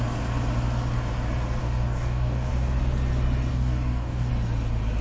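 Steady engine and road-tyre rumble of a moving car, heard from inside the cabin.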